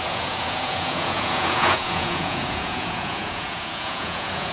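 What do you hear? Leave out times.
Carpet extraction wand spraying and sucking water out of carpet.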